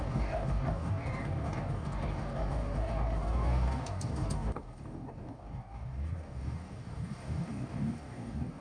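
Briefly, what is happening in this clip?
Stand-up jet ski engine, which the owner says tends to flood, starting and running.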